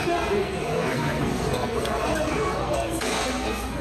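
Murmur of voices and dining-room noise, with one sharp clink of cutlery against a plate about three seconds in.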